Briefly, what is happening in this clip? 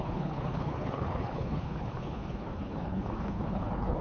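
Steady city road traffic: cars and other motor vehicles running past on a busy multi-lane road.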